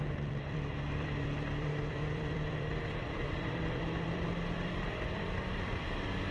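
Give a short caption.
Race car engine heard onboard at racing speed.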